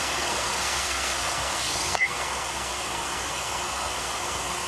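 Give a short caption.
Hit Zone air tee's blower running with a steady airy hiss as it floats a baseball.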